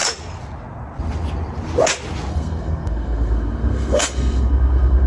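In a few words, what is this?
golf club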